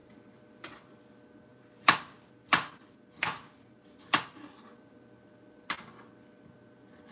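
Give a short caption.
Kitchen knife slicing strawberries on a plastic cutting board: sharp, irregular knocks of the blade striking the board, about fourteen of them, some in quick runs of two or three, over a faint steady hum.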